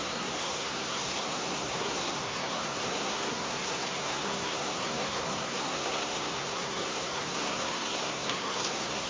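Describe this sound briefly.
Steady rain falling, an even hiss laced with many fine drop ticks.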